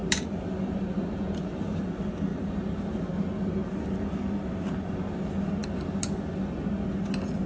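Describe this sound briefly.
Hand hammer striking red-hot steel tong jaws on an anvil.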